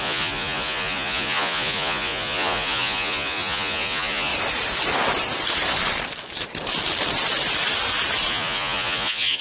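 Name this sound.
core drill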